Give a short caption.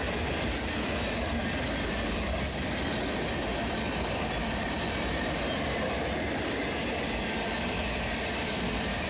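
Freight train cars rolling past close by, steel wheels rumbling and clacking over the rails in a loud, steady stream.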